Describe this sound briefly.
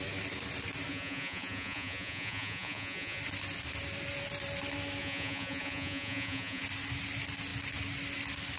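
N-gauge model trains running along the track.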